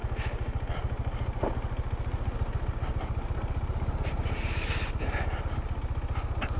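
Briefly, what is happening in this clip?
Motorcycle engine running at low speed over a rough gravel road, its exhaust a steady, even low pulse, with a few short knocks along the way.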